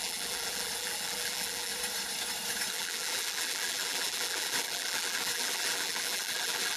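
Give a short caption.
Homemade electric grain crusher running and grinding dried corn kernels fed in from a hopper.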